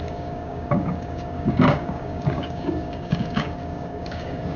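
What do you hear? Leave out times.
Raw whole chicken being lifted and lowered onto a beer can in a wire beer-can-chicken rack on a wooden cutting board.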